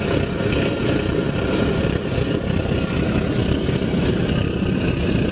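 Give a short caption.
300 kW waste oil burner, blower-fed and burning used vegetable oil, running steadily into a brick furnace: a loud, even rush of fan-driven flame and air.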